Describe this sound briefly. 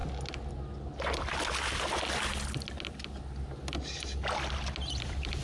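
Water splashing and sloshing against a kayak in irregular surges as a hooked largemouth bass is fought close to the boat, over a steady low rumble.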